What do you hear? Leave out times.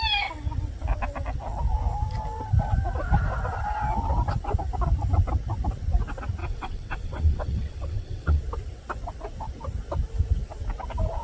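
Chickens clucking on and on.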